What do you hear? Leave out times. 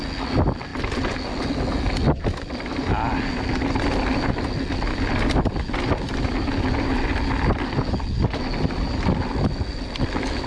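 Mountain bike descending a dirt singletrack: tyres rolling over the dirt and the bike rattling and knocking over bumps, with wind noise on the microphone.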